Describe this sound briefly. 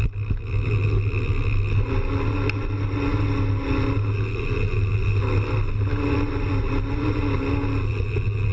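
Mountain bike rolling fast on a dirt trail: a steady low rumble of the tyres on the dirt and wind buffeting the bike-mounted camera's microphone.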